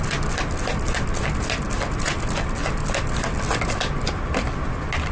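A deck of tarot cards being shuffled by hand: a quick, uneven run of light card clicks and flicks.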